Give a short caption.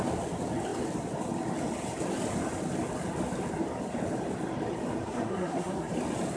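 Steady road noise of a vehicle cruising at highway speed, heard from inside the cabin: a continuous engine and tyre drone.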